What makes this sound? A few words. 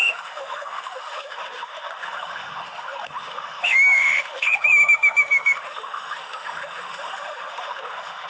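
thrush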